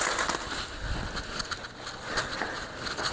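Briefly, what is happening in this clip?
Disposable gloves being pulled off the hands: scattered small rubbery snaps and rustles.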